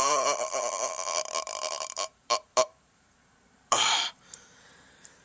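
A man holding one long, very low, wavering sung note in a voice made unusually deep by just having woken up; the note fades out about two seconds in. Two short clicks follow, then a brief loud burst of noise about three and a half seconds in.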